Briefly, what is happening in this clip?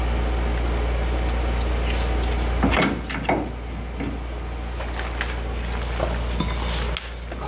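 Scattered clinks and knocks of metal brake parts being handled: a brake rotor and wheel hub being worked by hand, over a steady low hum.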